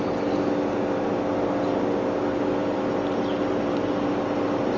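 Steady background hum with a couple of faint held tones in it. Just after the start there is a faint click as the smartwatch's back cover is handled, and faint small ticks follow later.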